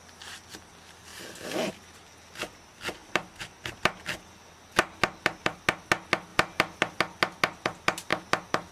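Kitchen knife chopping a Japanese long green onion (negi) on a plastic cutting board: a few scattered cuts at first, then a quick, even run of knocks at about four a second from about halfway through.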